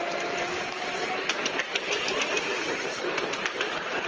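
Electric tram running along narrow-gauge track: steady rumble of steel wheels on rail with scattered clicks from the rail joints, and a steady hum in the first second or so.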